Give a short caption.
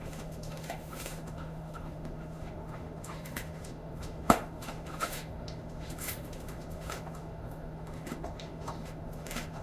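A Jindo dog chewing a chicken-foot treat with its side teeth, with a run of crisp crunches of bone and skin.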